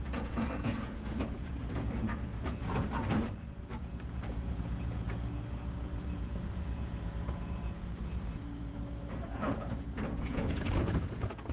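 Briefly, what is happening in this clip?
Kubota KX080 excavator's diesel engine running steadily while its bucket breaks and moves concrete, with cracks, knocks and scraping of broken concrete at intervals.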